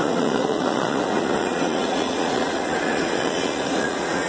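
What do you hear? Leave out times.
Two New York City subway trains, an R68A and an R160B, approaching and running past the platform: a rumble of steel wheels on rail that builds steadily.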